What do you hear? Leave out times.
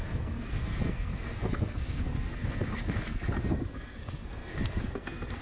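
Mountain bike descending a rough dirt trail: wind buffeting the camera microphone over a steady rumble, with many short knocks and rattles as the bike bounces over roots and bumps.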